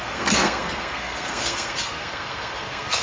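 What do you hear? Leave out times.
Plastic top cover of a DeWalt DW735X thickness planer being handled and lifted off.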